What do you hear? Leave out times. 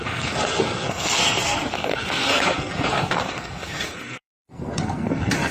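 Ice hockey play on an outdoor rink: skate blades scraping and carving the ice, with sharp knocks of sticks and puck.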